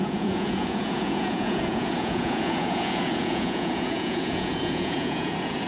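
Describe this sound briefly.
Two-seat F/A-18 Hornet's twin jet engines running at idle, a loud steady rush of jet noise.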